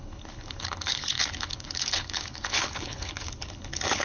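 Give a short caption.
A foil trading-card pack wrapper being torn open and crinkled by hand.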